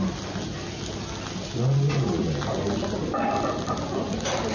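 Food sizzling on a hot cast-iron griddle as a steady hiss, with a short louder burst of sound about three and a half seconds in.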